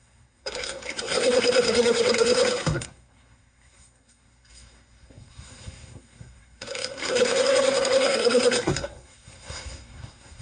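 Straight-stitch sewing machine running in two bursts of about two seconds each, topstitching a knit neckline facing, with a fast, even stitching rhythm; each burst ends in a short knock as the machine stops. Faint rustling of fabric being turned in between.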